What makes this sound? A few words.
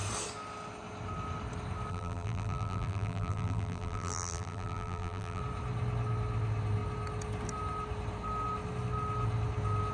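rock crusher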